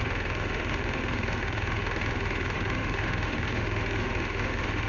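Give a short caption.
JCB 3CX backhoe loader's four-cylinder Perkins diesel engine idling steadily, still cold just after a start in −13 °C frost.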